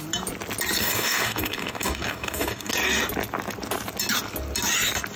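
A utensil clinking and scraping against a cooking pot as wilted spinach is stirred, with irregular clinks and knocks.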